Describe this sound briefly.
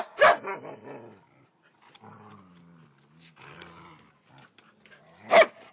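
Two dogs, a border collie and a black-and-tan dog, play-fighting.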